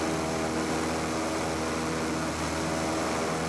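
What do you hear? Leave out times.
Light single-engine aircraft's piston engine and propeller heard from inside the cockpit, running steadily in flight.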